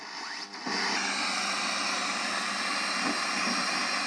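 Maxitronics shortwave regenerative radio kit's loudspeaker: faint wavering tones, then about a second in a sudden jump to loud, steady static hiss with a low hum under it.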